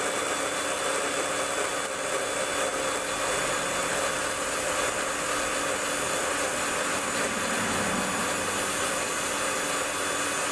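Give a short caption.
Sujata electric mixer-grinder running steadily at full speed, blending pomegranate seeds and fruit into juice, with a high whirring hum.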